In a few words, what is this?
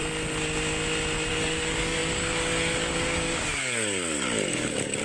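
brush cutter engine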